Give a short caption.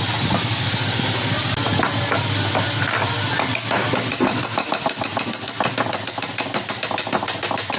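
Wooden pieces and dowels knocking against each other and the workbench as curved pine segments are fitted with dowels.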